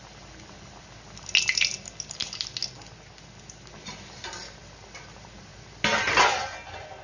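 A stuffed potato kachori deep-frying in oil in a steel kadai, a faint steady sizzle, with sharp clinks of a steel slotted spoon against the pan about one and a half seconds in and a louder clatter of steel kitchenware about six seconds in that dies away over a second.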